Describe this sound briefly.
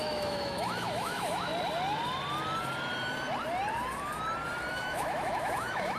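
Siren-like whistling tones gliding up and down: first a long falling tone.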